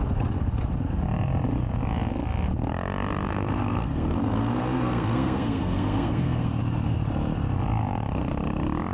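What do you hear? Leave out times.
KTM 450 XC quad's single-cylinder four-stroke engine running hard without a break, its pitch rising and falling with the throttle at race pace.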